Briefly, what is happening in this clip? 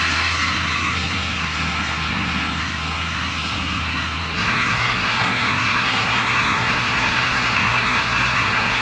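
Old tractor's engine running as it works with a front-end loader, a steady drone whose pitch shifts slightly as it moves.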